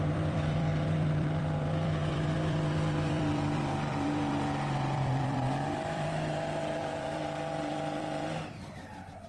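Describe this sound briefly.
Pickup truck engine held at high, steady revs under load while pulling a weight sled.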